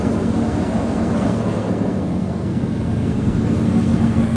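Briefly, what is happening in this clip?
Steady drone of airship engines, a hum of several low tones under a wash of wind noise.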